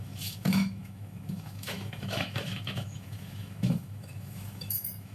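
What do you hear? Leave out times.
Kitchen handling sounds: scattered knocks and clicks of containers, lids and utensils picked up and set down on the countertop, a few sharper knocks standing out, over a steady low hum.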